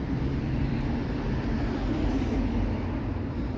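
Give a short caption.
Road traffic on a town high street: cars driving past, a steady rush of tyre and engine noise.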